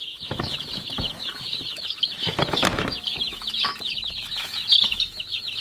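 Many baby meat chicks peeping nonstop in a high chorus in their brooder, with rustling and a few knocks as feed is shaken from a glass jar onto the straw bedding among them.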